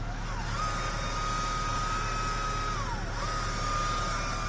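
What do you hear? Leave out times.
A machine's engine running steadily.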